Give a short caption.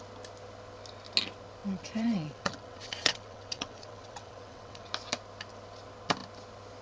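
Irregular light taps and clicks of craft supplies being handled and set down on a work table, over a steady low hum.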